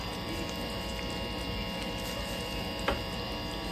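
Steady low electrical hum in a kitchen, with a single sharp click about three seconds in as a gas stove's burner knob is turned.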